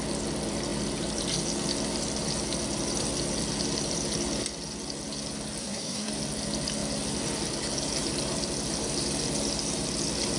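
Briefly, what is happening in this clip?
Cornstarch-dusted beef cubes sizzling as they sear in hot olive oil in a braising pan.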